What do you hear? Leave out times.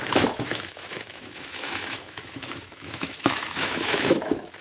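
Black plastic wrapping being torn and crumpled off a cardboard box.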